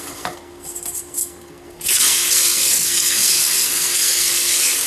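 Kitchen tap running into a stainless steel pot of raw meat pieces, filling it with water for stock; the water starts about two seconds in and runs steadily.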